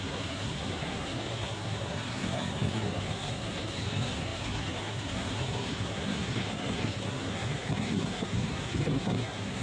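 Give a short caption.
Steady traffic noise from a congested city road.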